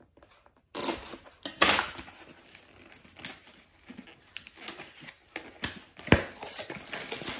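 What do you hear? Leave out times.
Plastic packaging crinkling and tearing.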